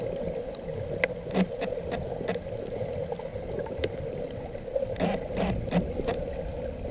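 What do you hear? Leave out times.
Muffled underwater sound picked up by a snorkeler's camera: a steady hum with scattered sharp clicks and pops.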